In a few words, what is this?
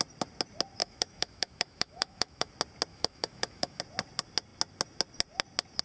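hammer tapping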